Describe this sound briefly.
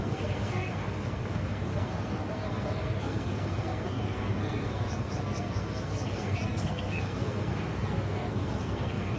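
Small birds chirping, with a few quick high trills, over a steady outdoor rush.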